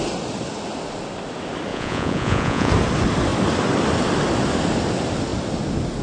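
Surf breaking and washing up a sandy beach, with wind rumbling on the microphone. A wave swells in about two seconds in, is loudest in the middle and eases off near the end.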